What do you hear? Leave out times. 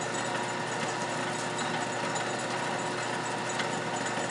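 A couple of clicks.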